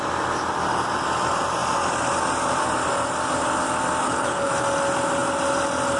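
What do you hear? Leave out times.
2005 Packer 750 horizontal grinder running steadily, a continuous engine and machinery drone.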